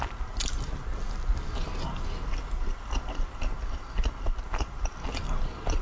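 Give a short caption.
Close-miked biting and chewing of soft matcha bread.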